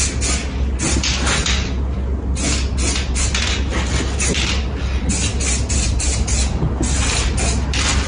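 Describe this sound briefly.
Aerosol spray-paint can hissing in repeated short bursts, with short gaps between them, as paint is sprayed onto metal turbo pipes.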